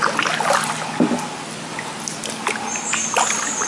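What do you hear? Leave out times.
Kayak paddle strokes: the blades dip into calm water, and water trickles and drips off them between strokes.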